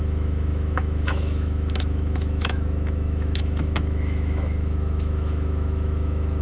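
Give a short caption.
A steady low machine-like hum.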